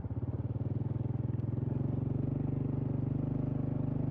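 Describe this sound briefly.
A set of seven large sáo diều còi tàu ('train horn' kite flutes) sounding a steady low chord as the air of a moving vehicle blows through them.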